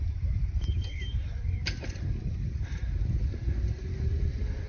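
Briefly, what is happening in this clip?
Wind buffeting the microphone in a heavy low rumble.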